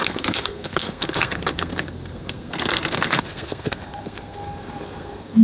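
Plastic food bag of glutinous rice crinkling as it is handled, in two crackly bursts. Near the end comes a short low tone that dips in pitch and then holds.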